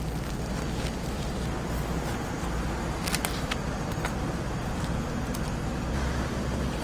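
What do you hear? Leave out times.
Steady low background hum, with scattered scrapes and light clicks as a knife scoops cream cheese from a steel tray and spreads it onto a waffle.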